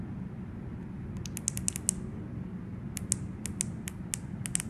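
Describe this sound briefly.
Light, sharp clicks.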